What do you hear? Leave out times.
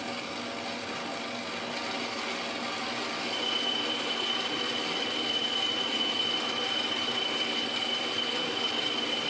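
Metal lathe running steadily, its spindle turning a small metal part while a small boring bar bores out the hole.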